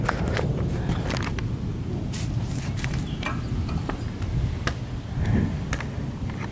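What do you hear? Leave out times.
Scattered sharp pops and crackles of firecrackers going off at irregular intervals, over a low steady background rumble.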